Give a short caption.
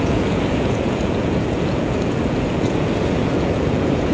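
Sea waves washing over and around a shallow rocky reef edge: a steady rushing wash of surf.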